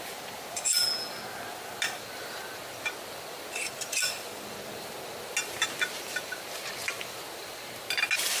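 Metal tent pole sections clinking and knocking together as they are handled and taken apart: a string of sharp clicks a second or so apart, some with a brief ring, the loudest about half a second in and near the end.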